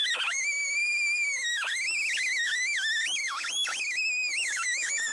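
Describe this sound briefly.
Handheld high-speed rotary tool working rusty sheet steel: a loud high whine whose pitch sags and wavers several times as the tool is pressed on and eased off the metal.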